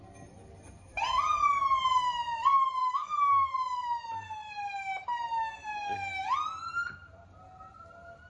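Police car siren starting suddenly about a second in, its pitch sliding slowly down with two short upward jumps. About two-thirds of the way through it swoops back up, then drops away to a faint held tone.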